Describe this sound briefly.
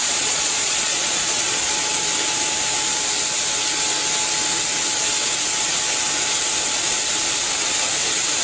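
Pneumatic grain suction conveyor running: a steady, loud rushing hiss with a thin, steady whine.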